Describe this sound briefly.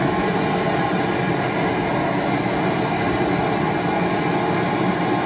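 Large antique Fairbanks-Morse single-cylinder diesel engine running steadily and loudly.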